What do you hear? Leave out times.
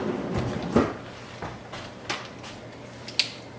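Knocks and light clicks of a plastic kitchen gadget and a bowl being handled on a countertop.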